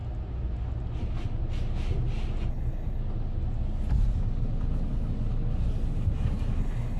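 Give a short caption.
Water Wizard touchless car wash spraying the car, heard from inside the cabin.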